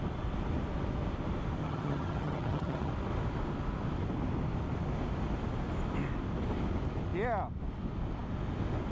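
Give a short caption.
2022 Honda CB500F's parallel-twin engine accelerating hard through the gears.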